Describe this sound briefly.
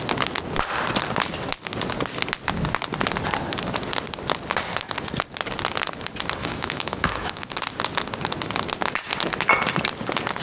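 Wood campfire crackling, with a dense, irregular stream of snaps and pops, some louder than others.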